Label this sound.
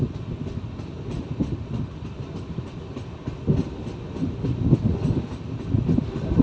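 train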